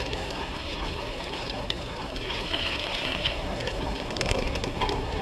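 Wheels of a dog-drawn rig rolling fast over a dirt road, a steady rough noise with a few light clicks and rattles, with wind on the microphone.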